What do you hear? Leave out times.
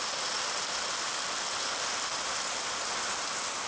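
Heavy rain falling steadily onto flat roofs: a dense, even hiss with no breaks.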